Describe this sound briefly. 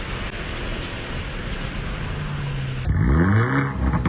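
Vauxhall Corsa VXR's turbocharged four-cylinder exhaust.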